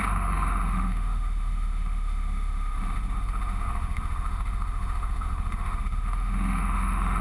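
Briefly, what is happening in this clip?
Four-wheeler (ATV) engine running steadily as it rides across grass, its sound swelling and easing several times.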